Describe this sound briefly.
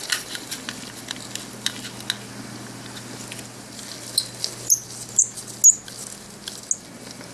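Small plastic and metal parts of a Canon PowerShot A4000, its lens unit and main circuit board, clicking and ticking as gloved hands fit them together.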